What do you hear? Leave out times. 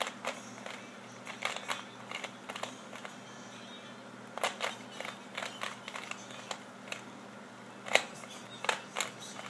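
Plastic 3x3 Rubik's Cube being turned by hand as it is solved: a quick, irregular run of sharp clicks and clacks as the layers snap round, often in fast flurries.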